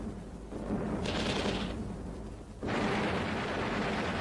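Film battle sound: dense, continuous gunfire mixed with booming explosions, changing abruptly at cuts about a second in and again near three seconds.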